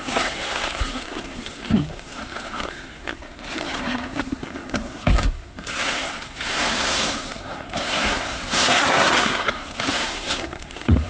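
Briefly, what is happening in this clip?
Soapy, water-soaked bath sponges squeezed again and again by gloved hands.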